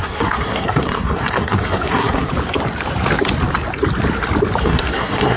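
Water splashing and lapping as a paddle is pulled through the lake beside an inflatable paddleboard, with small irregular drips and splashes. Wind rumbles on the microphone.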